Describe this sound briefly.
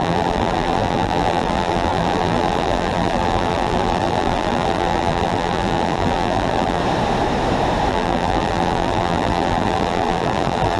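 Steady, unbroken rush of river water pouring through a spillway.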